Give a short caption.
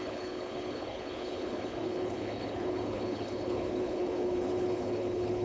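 The four turbofan engines of a Boeing 747-400F freighter running at taxi power close by: a steady jet whine with several held high tones over a broad roar.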